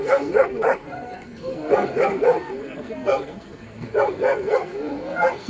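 A small dog yapping and whining in several short bouts.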